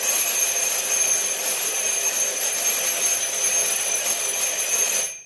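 Electric buzzer doorbell held down, giving one long continuous buzz that stops about five seconds in.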